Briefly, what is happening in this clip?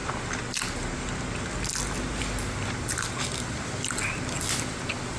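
A person chewing a mouthful of grilled chicken leg with rice, with scattered light clicks and taps and a few sharper ones, over a low steady hum.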